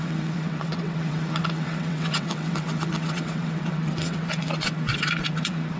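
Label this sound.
tools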